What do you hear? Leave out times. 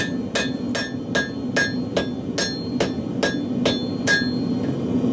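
Hand hammer striking a red-hot laminated steel billet on an anvil.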